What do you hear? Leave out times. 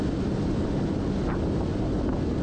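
Outboard-powered speedboat running at speed: a steady engine hum under heavy wind buffeting on the microphone and the rush of water along the hull.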